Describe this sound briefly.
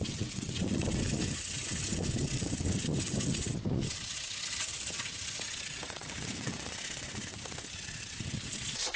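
150-grit sandpaper rubbed by hand over cured body filler on a car's rear wheel arch, smoothing the filler down.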